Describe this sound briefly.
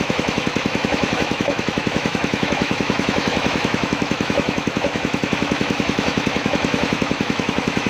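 Engine-driven circular sawmill running steadily while a block of jackfruit wood is fed through the blade.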